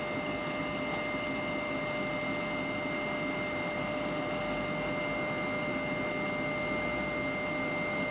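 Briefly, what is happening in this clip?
JBB50B single-clamp glue book binding machine running: a steady mechanical hum with a constant high whine.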